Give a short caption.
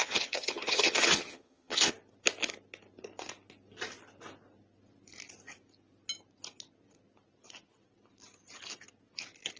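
Clear plastic piping bag crinkling and tearing as it is peeled off sticky pink slime.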